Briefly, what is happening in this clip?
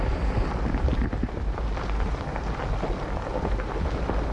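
Jeep Wrangler Unlimited rolling down a rocky dirt road: a steady rumble and crackle of tyres over loose gravel and stones, with the vehicle's low drone beneath.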